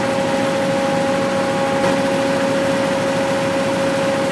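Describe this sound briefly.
Abaca twin-spindle decorticating machine running steadily with a constant whine while abaca stalks are drawn through its rollers to strip out fiber.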